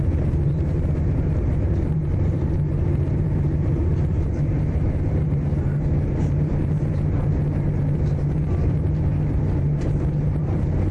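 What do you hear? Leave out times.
Interior running noise of a Class 221 Super Voyager diesel-electric train at speed: a steady low drone from its underfloor Cummins diesel engine mixed with wheel and track rumble.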